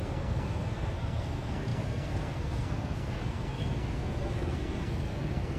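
Busy street-market ambience: a steady low rumble of passing motor traffic, with background voices.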